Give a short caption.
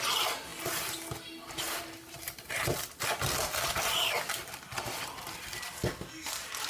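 Head of Napa cabbage being broken apart by hand and sliced with a knife on a wooden cutting board: irregular crisp tearing and crunching of the leaves, with knocks of the blade on the board.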